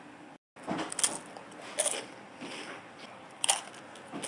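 Crunchy bites into a Stick-O chocolate-filled wafer stick, with about four sharp crunches spread over a few seconds.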